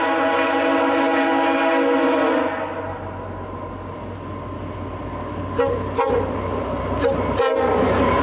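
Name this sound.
passenger train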